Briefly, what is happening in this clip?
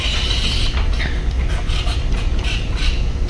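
A marker pen drawn in quick strokes across a sheet of cardboard: a series of short, scratchy rubs, one for each line of a grid.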